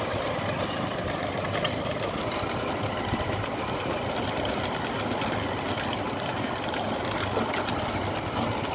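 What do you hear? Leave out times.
Steady noise of moving road vehicles.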